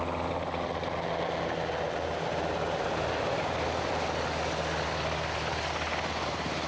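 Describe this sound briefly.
Mil Mi-17 'Hip' helicopter in flight: a steady low thrum from its main rotor over the drone of its twin turboshaft engines, with a faint high turbine whine.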